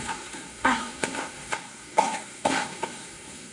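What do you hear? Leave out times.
Metal spoon stirring onions and spices in oil in a frying pan.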